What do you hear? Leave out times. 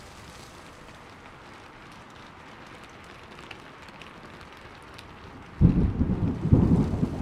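Steady rain.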